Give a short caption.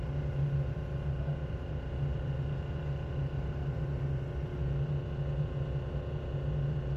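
Engine running at a steady, unchanging pitch: a continuous low hum with a faint hiss above it.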